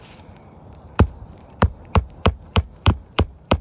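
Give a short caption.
Hammer driving a roofing nail into an asphalt shingle.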